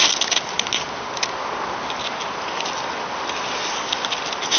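Steel striker scraped hard down a ferrocerium fire steel, showering sparks onto birch-bark shavings to light them. A sharp rasping scrape at the start is followed by several quicker, shorter strokes, faint ticking through the middle, and another strong scrape near the end.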